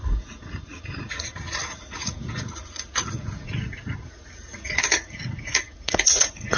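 Cat eating from a stainless-steel bowl: faint chewing and small clicks, with a few sharper metallic clinks against the bowl about four and a half to six and a half seconds in.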